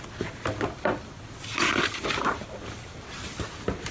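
An open hardcover picture book being handled and turned upright: a few short rustles and soft knocks from its pages and cover, the sharpest about a second in and just before two seconds.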